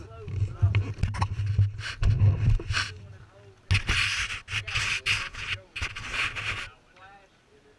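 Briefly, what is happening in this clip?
Muffled talking buried under heavy rubbing and knocking on the microphone as a body-worn action camera is handled and moved around.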